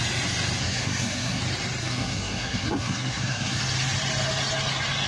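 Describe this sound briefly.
Hunslet Austerity 0-6-0 saddle tank steam locomotive running along the line and moving away, its sound slowly fading.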